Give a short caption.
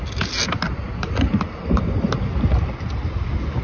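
Wind on the microphone and water lapping against a kayak, with scattered short clicks and knocks.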